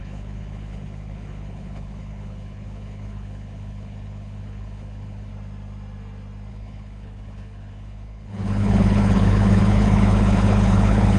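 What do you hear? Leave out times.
Kubota BX23S compact tractor's three-cylinder diesel engine running steadily as the tractor drives.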